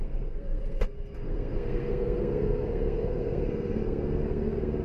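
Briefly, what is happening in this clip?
Tractor diesel engine roaring steadily in the cab while pulling loaded grain trailers at low speed.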